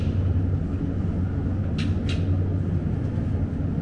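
Steady low hum and rumble of a supermarket's refrigerated display cases, with two light clicks about two seconds in.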